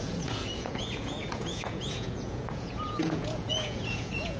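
Birds chirping in a series of short, quick chirps, with a few sharp clicks and one brief louder knock about three seconds in.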